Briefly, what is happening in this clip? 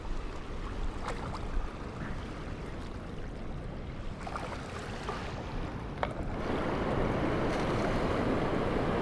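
Ocean surf washing onto a sand beach, a continuous wash of breaking waves that swells and eases several times.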